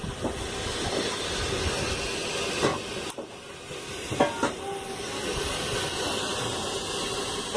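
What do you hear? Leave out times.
Steam hissing steadily from a standing steam locomotive.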